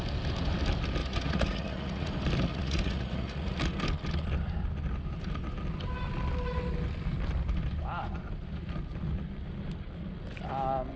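Wind rushing over the camera microphone of a road bike on a fast descent, a steady low rumble with tyre noise, easing a little near the end.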